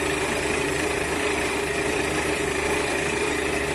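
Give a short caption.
Truck-mounted borewell drilling rig drilling, loud and steady: the air-driven hammer working in the hole over the running engine and air compressor.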